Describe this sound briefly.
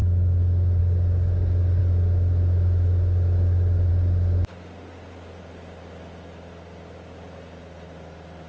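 Single-engine piston light aircraft at take-off power, a steady low engine and propeller drone through the take-off roll and lift-off.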